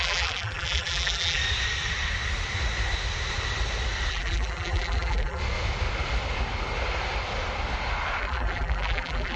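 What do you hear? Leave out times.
A Boeing 767-200ER's twin Pratt & Whitney JT9D turbofans spool up to takeoff power.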